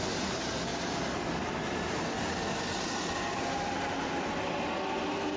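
Electric commuter train on the adjacent track moving off: a steady rumble of running noise with a faint motor whine that rises a little in pitch in the second half.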